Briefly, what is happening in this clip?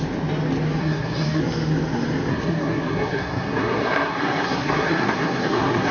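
Open-top electric toastrack tram approaching along the street track and passing close by: a steady motor hum with wheels rumbling on the rails, growing louder as it nears.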